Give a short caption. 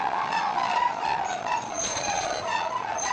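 Goods wagons of a steam-hauled freight train rolling slowly past on jointed track, the noise growing louder.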